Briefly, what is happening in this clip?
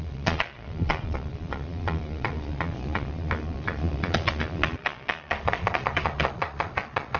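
Kitchen knife chopping through raw meat onto a cutting board.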